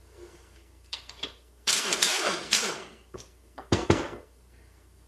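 A cordless power tool runs in a loud rattling burst of about a second, loosening fasteners on a Subaru engine during teardown, with a few light clicks before it. About three and a half seconds in comes a single sharp metallic clank that rings briefly.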